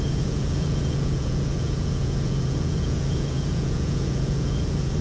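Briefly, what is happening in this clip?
Helicopter in flight: a loud, steady drone of rotor and engine with a strong low hum that does not change.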